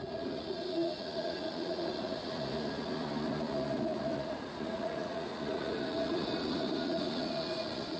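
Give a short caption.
Bombardier Incentro low-floor tram passing close by.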